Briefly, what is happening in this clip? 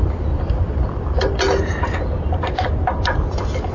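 Scattered light clicks and knocks, about ten in all, of a plastic air filter housing being handled and pressed back onto a small four-stroke engine's carburettor.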